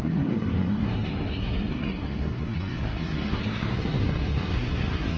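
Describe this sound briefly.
Street traffic on a city avenue: a steady low rumble of car engines and tyres.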